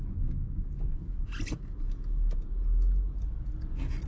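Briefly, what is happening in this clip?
Skoda Octavia II's 1.6 MPI four-cylinder petrol engine and tyre noise, heard from inside the cabin while driving.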